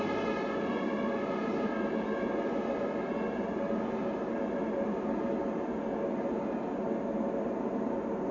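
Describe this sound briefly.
Frankfurt Pt-type tram heard from inside the passenger compartment, with its running noise steady throughout.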